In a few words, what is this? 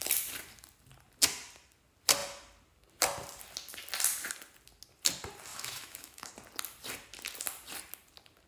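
slime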